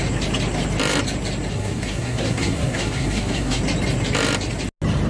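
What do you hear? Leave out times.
Heavy site machinery running: a diesel engine with a mobile belt conveyor, and soil clattering as it is dumped and falls into hoppers.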